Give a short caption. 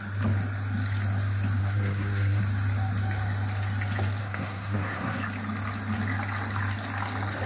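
Whirlpool FSCR90425 front-loading washing machine taking in rinse water through its detergent drawer: water rushing and splashing into the dispenser over a steady low hum.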